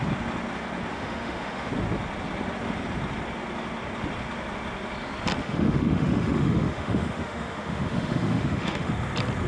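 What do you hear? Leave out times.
KiHa 40 diesel railcar engine running at a station platform: a steady rumble that swells louder several times.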